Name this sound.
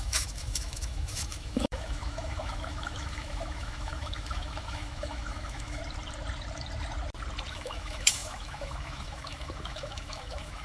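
clicks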